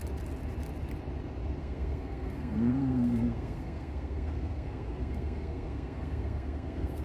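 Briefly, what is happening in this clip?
A man eating a sandwich from a paper bag.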